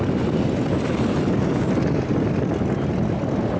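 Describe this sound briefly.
Steady outdoor noise of passing traffic and wind on the microphone.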